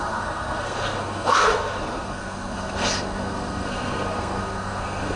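A person's short, sharp, loud breath about one and a half seconds in, then a fainter breath about a second and a half later, over a low steady hum.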